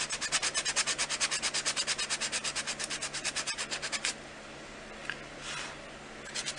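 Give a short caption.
A worn drywall sanding block rubbed in quick back-and-forth strokes over a baked polymer clay piece, in several runs with short pauses, sanding gold mica paint back off the raised surface so it stays only in the recesses.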